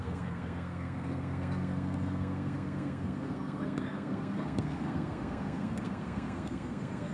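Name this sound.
vehicle engine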